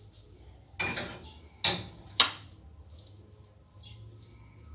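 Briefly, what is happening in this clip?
A metal spoon scraping and knocking against a metal cooking pot as cooked fish filling is scooped out into a ceramic bowl.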